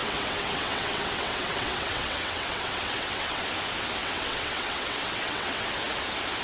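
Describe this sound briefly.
Water pouring over a wide, low dam spillway: a steady, even rush of falling water.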